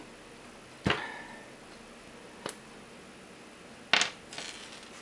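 A few sharp knocks and clicks of small hard objects being handled on a workbench. One strong knock about half a second in leaves a brief ringing tone, and a short, harsher clatter comes about three and a half seconds in.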